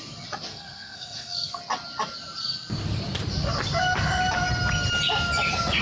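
Roosters crowing and chickens clucking, with scattered light clicks and one sharp knock near the end.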